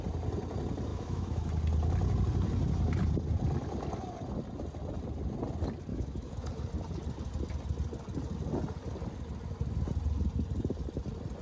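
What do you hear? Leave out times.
Boat motor idling with a steady low rumble, with wind on the microphone. A wire crab trap is hauled aboard and shaken, rattling now and then.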